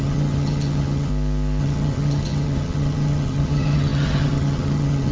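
Steady electrical mains hum, a low buzz with a stack of even overtones, running unchanged. A couple of faint ticks sound about a second and two and a half seconds in.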